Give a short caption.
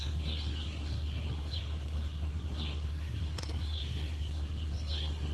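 Small birds chirping repeatedly over a steady low rumble.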